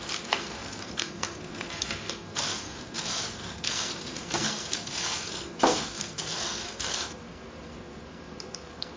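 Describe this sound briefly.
Small chocolate crunch and caramel-nut crunch pieces poured onto an enamel tray.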